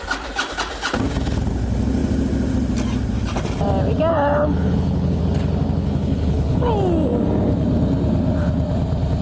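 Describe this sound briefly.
Harley-Davidson V-twin motorcycle engine being started: a few clicks.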